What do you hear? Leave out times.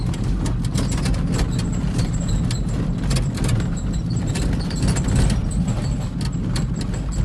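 Road noise inside a car driving on a rough dirt road: a loud, steady low rumble of tyres and suspension with many small clicks and rattles.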